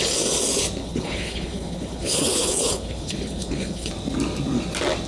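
A person slurping instant ramen noodles, two long slurps about two seconds apart, then quieter eating sounds with a few light clicks near the end.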